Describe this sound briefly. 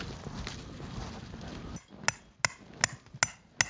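A ground stake being hammered in.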